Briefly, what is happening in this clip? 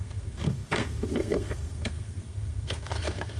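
Scattered plastic clicks and knocks as an electric dustpan's lid is opened and its paper dust bag is handled and taken out, with some soft paper rustling.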